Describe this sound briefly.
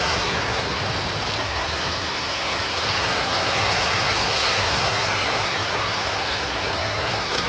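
Small sea waves washing against shoreline rocks.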